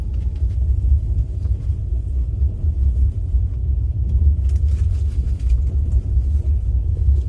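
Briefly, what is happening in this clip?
Steady low rumble of a passenger train in motion, with a few faint rattles and clicks.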